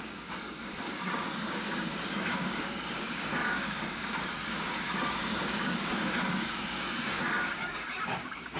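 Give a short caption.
A 0-6-0 saddle-tank steam locomotive at work.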